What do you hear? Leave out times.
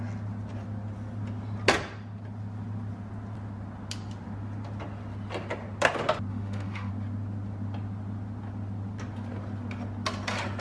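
Plastic dash trim of a Silverado being worked off by hand.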